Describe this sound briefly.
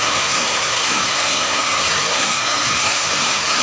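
Aquarium filter running.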